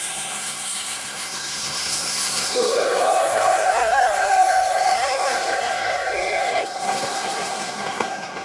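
Steam-hauled passenger train passing with a steady hiss of steam and running noise. About two and a half seconds in, the steam locomotive gives one long whistle blast of about four seconds, several tones sounding together, which cuts off sharply. The coaches then run on past on the rails.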